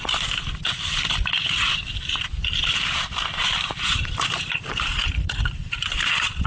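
Hands rubbing and turning wet raw pomfret pieces in a steel plate: irregular wet scraping with many small clicks of fish and fingers against the metal.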